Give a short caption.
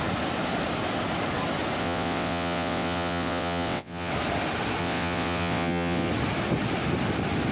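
Waterfall running full after a typhoon: a loud, steady rush of falling water.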